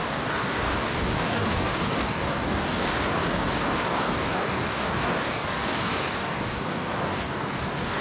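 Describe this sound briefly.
Sea waves washing onto a beach.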